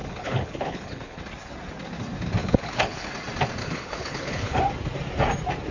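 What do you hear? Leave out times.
Shantui crawler bulldozer's diesel engine running under load with a steady low rumble, broken by irregular sharp knocks and clanks from the working machine.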